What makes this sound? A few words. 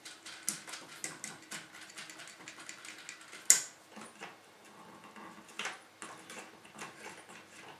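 nuts and bolts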